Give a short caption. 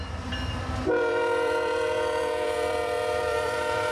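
Air horn of a BNSF ET44C4 diesel locomotive leading a freight train, sounding a multi-note chord in four blasts.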